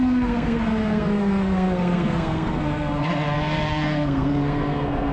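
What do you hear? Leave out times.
Honda MB100 two-stroke single with a home-made expansion-chamber pipe, racing at high revs. The pitch climbs under acceleration, drops suddenly at gear changes, and sinks through the corners, several times over.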